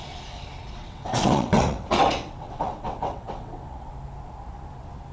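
A quick run of hard knocks or clunks: three loud ones about one and a half seconds in, then four or five lighter ones.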